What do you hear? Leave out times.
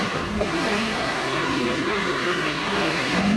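Supercharged 6.2-litre V8 of a heavily modified 2009 Cadillac CTS-V, exhaust cutouts open, rumbling low.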